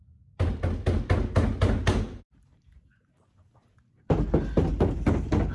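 Fist pounding hard on a locked wooden door: someone locked out demanding to be let in. The blows come in two rapid flurries of about seven each, roughly four a second, with a pause of nearly two seconds between.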